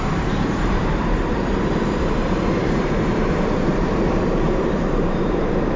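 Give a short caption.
New York subway train running through the station on a nearby track: a loud, steady rumble.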